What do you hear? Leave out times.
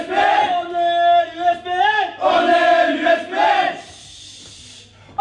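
A huddled group of men chanting together.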